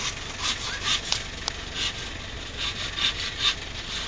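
Hand saw cutting through a bamboo pole, in quick back-and-forth strokes at about two to three a second.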